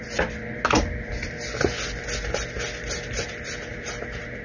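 Magic: The Gathering trading cards being handled and flipped through one by one: a run of soft clicks and rustles, with two sharper clicks in the first second.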